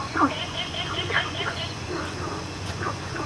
TaoMi River, Nantou County - Frogs sound
Frogs sound
Zoom H2n MS+XY